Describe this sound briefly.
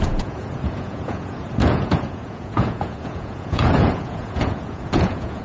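A hiker's footsteps and trekking-pole taps on a steep grassy, rocky slope.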